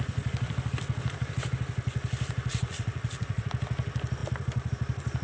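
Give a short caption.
Motorcycle engine running while riding along a rough path, first a low steady pulsing.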